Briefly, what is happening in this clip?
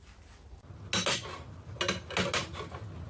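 Steel square tubing clinking and knocking as pieces are set down and slid into place on a wooden workbench.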